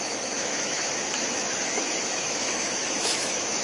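Insects droning steadily at a high pitch over a constant rushing background noise, with a few faint clicks.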